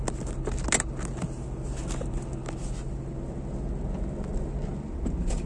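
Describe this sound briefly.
Car interior while driving on a highway: steady engine and road rumble, with many scattered sharp taps.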